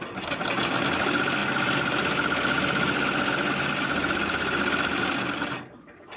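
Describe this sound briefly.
Melco Bravo multi-needle commercial embroidery machine stitching an outline through a doubled fabric square.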